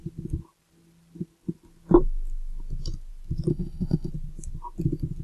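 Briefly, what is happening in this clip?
Computer keyboard being typed on.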